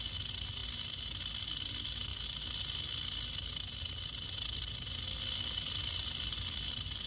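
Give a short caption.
Western diamondback rattlesnake (Crotalus atrox) rattling its tail in a continuous high buzz.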